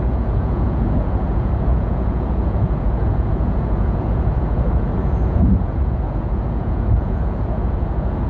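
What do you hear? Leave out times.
Steady engine and road noise inside a truck cab cruising at motorway speed.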